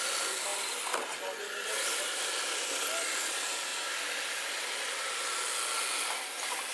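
Small radio-controlled drift cars running on a smooth terrazzo floor: a steady hiss of tyres sliding over the floor with a thin whine from the electric motors, and one sharp click about a second in.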